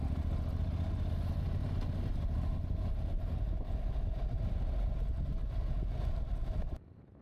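Motorcycle on the move: engine running under a heavy low rumble of wind buffeting the camera microphone, steady throughout, until it cuts off abruptly about six and a half seconds in to a much quieter background.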